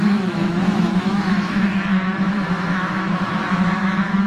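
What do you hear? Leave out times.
Several two-stroke dirt bike engines revving hard and shifting as they race. The engines make a high, rising and falling whine over a steady low drone.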